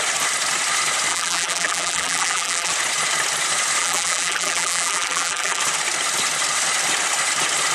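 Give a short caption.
Aultman-Taylor 30-60 tractor engine running steadily at an even speed.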